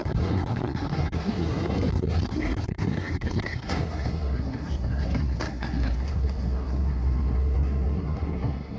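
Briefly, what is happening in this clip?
Pickup truck driving along a dirt road, heard from the open bed: a steady low engine and road rumble, with scattered knocks and rattles as it bumps along.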